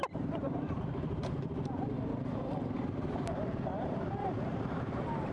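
Motorcycle engine idling steadily close to the microphone, a low even rumble, with faint voices of other people in the background.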